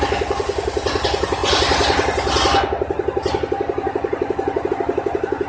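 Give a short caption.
Engine-driven circular saw bench.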